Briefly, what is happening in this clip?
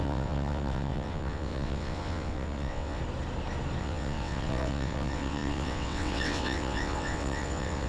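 Motor-driven stone edge-runner mill running: a large vertical millstone rolling round its circular stone bed, a loud, steady mechanical noise with a few brief clicks.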